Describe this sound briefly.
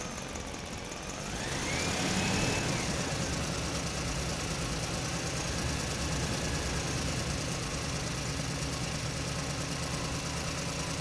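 An engine idling steadily, briefly revving up and back down a few times.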